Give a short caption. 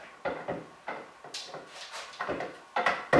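Solid wooden bench-top board being knocked down by hand onto the dowels in the leg tops.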